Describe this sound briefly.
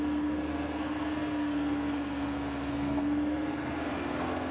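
Toyota 4Runner engine running steadily at low crawling speed on a dirt road, a continuous drone with road noise underneath.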